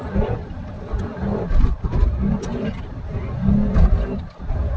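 A truck running: an uneven low rumble with a few irregular thumps and clicks, loudest about two seconds and four seconds in.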